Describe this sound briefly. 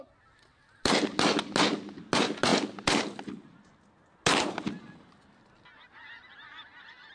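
Shotgun shots from several hunters.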